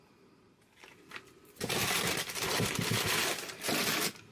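Packaging crinkling and rustling as things are handled, starting about two seconds in and lasting a couple of seconds as a dense run of crackles, then stopping shortly before the end.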